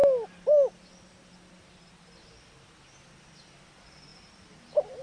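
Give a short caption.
Spotted dove cooing.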